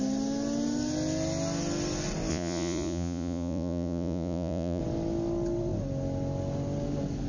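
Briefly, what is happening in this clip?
Infiniti G35's 3.5-litre V6 engine run hard at high revs for a long stretch. Its pitch holds mostly steady.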